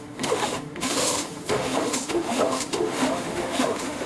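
Metal spoon beating a wet sugar mixture against the sides of an aluminium bowl: quick, repeated scraping strokes.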